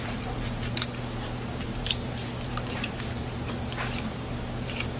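Close-up chewing of a spinach, chicken, cucumber and red onion salad: short moist crunches and mouth clicks at irregular intervals, over a steady low hum.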